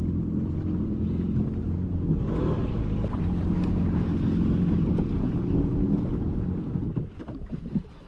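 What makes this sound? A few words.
jet ski engine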